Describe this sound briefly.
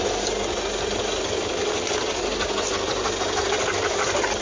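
The Toyota Hilux's 3.0 D-4D four-cylinder turbodiesel idling with a steady diesel clatter.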